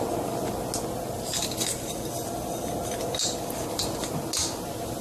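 Small hard-plastic parts of a Transformers action figure clicking as hands turn and fit them together: a handful of light, separate clicks, the loudest about three and a half and nearly four and a half seconds in.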